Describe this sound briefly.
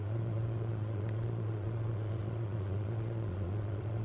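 A steady low hum.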